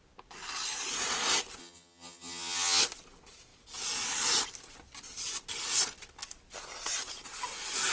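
A freshly sharpened chef's knife slicing curved cuts through smooth magazine paper in a cut test of the new edge: about five drawn-out slicing strokes, each lasting up to a second, with short pauses between.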